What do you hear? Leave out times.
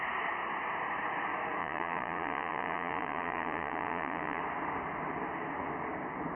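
Estes model rocket's C6-5 black-powder motor firing at liftoff: a long, dull, steady rushing hiss.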